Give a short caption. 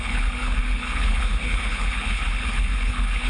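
Electric motor and propeller of a large radio-controlled Cessna 185 float plane in flight, heard from on board: a steady, loud drone with a held tone and a rush of air noise.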